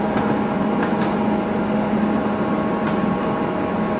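Steady electrical hum and fan whir from a portable endoscopy unit with its LED light source switched on, with a few faint clicks from its panel buttons.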